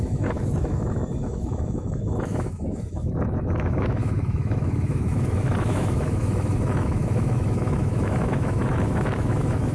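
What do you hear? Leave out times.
A vehicle driving along a rough mountain road: steady engine and road noise.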